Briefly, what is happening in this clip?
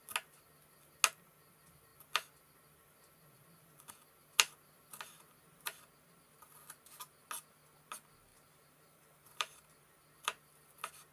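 Kitchen knife chopping a green bell pepper on a wooden cutting board.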